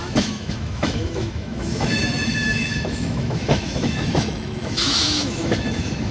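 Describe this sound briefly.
Indian passenger train running into a station: wheels clattering over rail joints and points with repeated sharp clicks and some wheel squeal.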